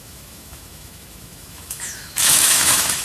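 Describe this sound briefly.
A phone's ringing tone for an outgoing call.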